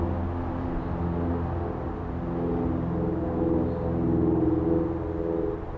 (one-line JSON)
{"title": "E Dale St, Colorado Springs, CO, USA - CCInnFrontEnterance28April2018", "date": "2018-04-26 14:55:00", "description": "Recorded at CC Inn Front Entrance at 2:55pm. Facing east. Recorded with a dead cat cover on a Zoom H1 recorder. Cars, footsteps, an airplane, and distant construction are all part of the soundscape.", "latitude": "38.85", "longitude": "-104.82", "altitude": "1843", "timezone": "America/Denver"}